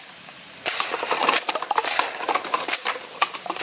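A Nerf Dual-Strike foam-dart blaster being fired at a stack of plastic cups. From about half a second in there is a rapid, irregular clatter of light plastic knocks as cups are hit and tumble down.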